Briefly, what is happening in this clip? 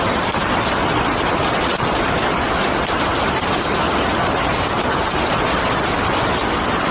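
Steady rain falling: an even wash of patter with scattered sharper drips that stand out now and then.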